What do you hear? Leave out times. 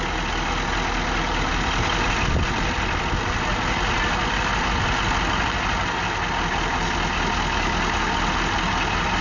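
Large Trojan wheel loader's diesel engine idling steadily.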